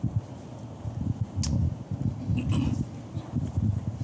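Handling noise from a handheld microphone: irregular low thumps and rubbing, with one sharp click about one and a half seconds in.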